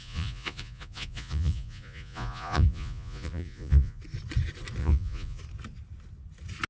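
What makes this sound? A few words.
plastic packaging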